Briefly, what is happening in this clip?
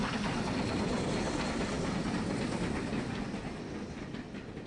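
A vehicle passing by.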